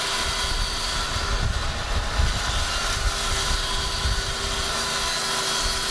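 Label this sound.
air compressor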